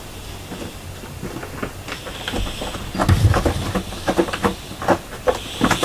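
Irregular light taps and knocks, several a second, with the loudest knock about three seconds in.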